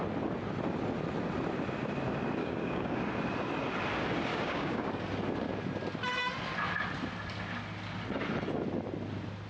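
Case backhoe loader's engine running as it digs, with road traffic passing; a vehicle horn gives a short toot about halfway through.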